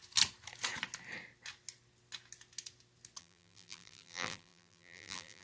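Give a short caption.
Irregular clicks and taps of a plastic model steam locomotive and tender being handled and set onto model railroad track.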